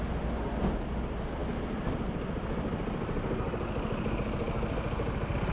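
Street traffic noise: a vehicle engine running close by over a general city din, growing a little louder near the end.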